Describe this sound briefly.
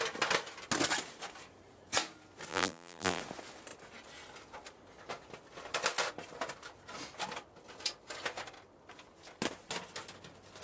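Folding sheet-metal wood stove being unfolded and assembled: irregular clinks, clanks and knocks of thin metal panels, with some rustling between them.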